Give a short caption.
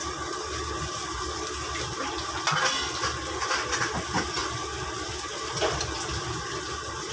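Steady rushing roar of a gas wok burner running under a frying pan, with a few sharp clinks of metal utensils against the pan.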